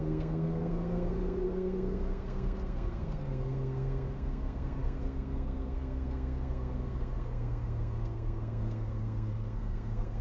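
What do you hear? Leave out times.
Nissan GT-R's twin-turbo V6 heard from inside the cabin. The revs climb.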